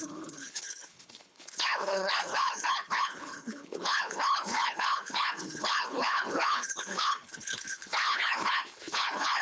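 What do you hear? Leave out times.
Six-week-old rough collie puppies barking and yapping while they play-fight, in rapid strings of high, sharp yaps.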